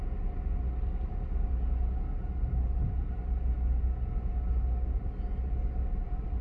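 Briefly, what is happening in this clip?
Steady low rumble with a constant machinery hum from a large container ship passing close by at slow harbour speed.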